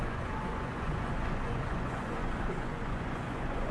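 Large bus diesel engine running with a steady low rumble, amid the general noise of other buses.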